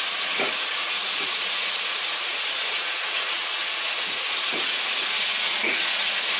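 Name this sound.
hiss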